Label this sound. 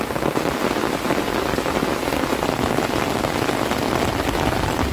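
rain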